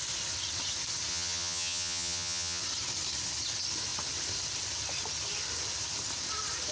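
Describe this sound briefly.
Onions, green chillies and tomatoes frying in ghee in an aluminium pot, sizzling steadily as salt is sprinkled in.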